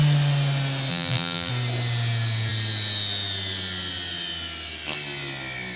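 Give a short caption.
Washing-machine universal motor (220 V, rated 13,000 rpm) winding down from full speed, its whine falling steadily in pitch and fading.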